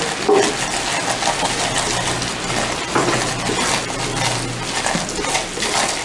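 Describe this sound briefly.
A silicone spatula stirring a roux of flour toasting in butter and oil in a saucepan, with a soft steady sizzle under it. Scattered knocks and scrapes of the spatula on the pan.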